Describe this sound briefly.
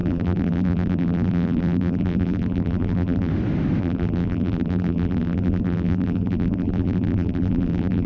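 Steady, loud rush of wind buffeting a camera mounted low on a sport motorcycle's fairing, together with tyre and road noise, as the bike rides along a highway at speed.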